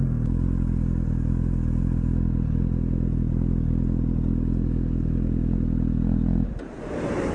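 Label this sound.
motorcycle engine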